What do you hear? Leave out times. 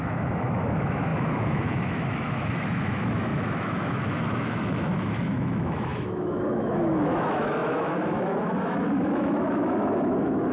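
Military jet engines running loud and steady as jets roll and take off.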